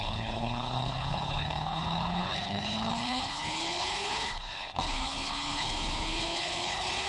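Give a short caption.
Exhaust of a supercharged 2014 C7 Corvette's 6.2-litre LT1 V8, fitted with catless long-tube headers and a 3-inch X-pipe, heard at the tailpipes while driving.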